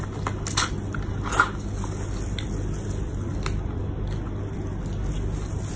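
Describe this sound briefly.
A person eating spicy braised crab pieces close to the microphone: scattered bites and crunches of shell with wet squishing, over a steady low hum.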